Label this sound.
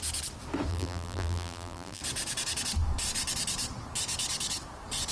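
sanding stick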